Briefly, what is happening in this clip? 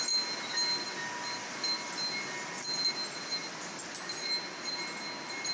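Wind chimes ringing in gusty wind.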